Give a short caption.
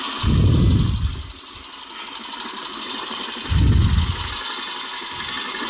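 Farm bike engine idling steadily, with several brief low rumbles breaking in over it.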